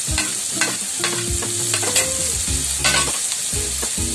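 Onion, green chillies and freshly added julienned carrots sizzling in hot oil in a frying pan, a steady hiss broken by a dozen or so sharp clicks and knocks.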